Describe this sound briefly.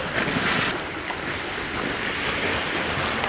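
Ice hockey skates scraping and carving across rink ice in a steady hiss.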